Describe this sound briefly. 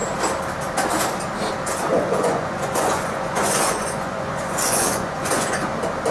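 Objects being shifted around on a metal storage shelf: irregular rustles and knocks, about eight in all, over a steady background hum.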